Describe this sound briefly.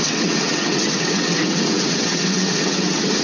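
Motor-driven maize sheller running steadily under load as husked corn cobs are fed in and stripped of their kernels, a continuous dense mechanical noise.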